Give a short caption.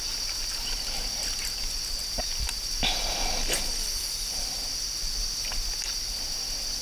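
Insects chirring in a steady, high, unbroken drone.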